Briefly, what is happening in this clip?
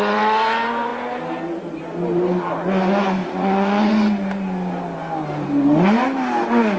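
Open-wheel-style sports-prototype race car's engine driven hard up a hillclimb course: the revs climb through each gear and drop back sharply at every upshift or lift for a corner, over and over.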